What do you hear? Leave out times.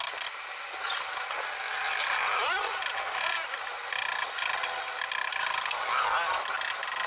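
Repeated hammer taps on a softwood lattice door frame as its joints are worked.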